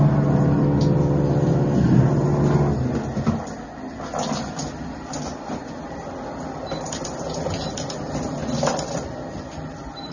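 Running water in a tiled shower, with a steady low hum for the first three or four seconds, then scattered small clicks and rustles.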